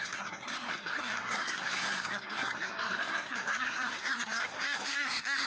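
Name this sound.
duck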